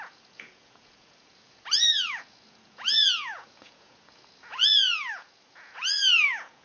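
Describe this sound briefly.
Four-day-old Maine Coon kittens mewing.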